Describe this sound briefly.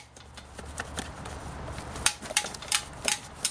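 Stiff-bristled hand brush scrubbing a soapy trike frame: scratchy rubbing with scattered clicks.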